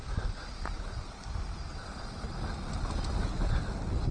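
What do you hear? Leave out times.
Mountain bike rolling fast down a dirt singletrack: low tyre rumble and wind buffeting the camera microphone.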